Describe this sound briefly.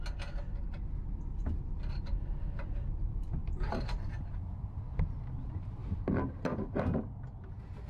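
Metal clinks and knocks of a spanner working a replacement oil pressure sender into a narrowboat's diesel engine block, threaded in carefully to avoid cross-threading. A steady low hum runs underneath.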